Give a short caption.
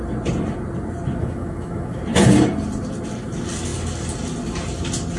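Steady low rumble of city ambience heard from a high-rise, like distant traffic.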